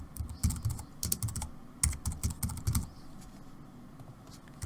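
Typing on a computer keyboard: a quick, uneven run of key clicks, with a short lull about four seconds in.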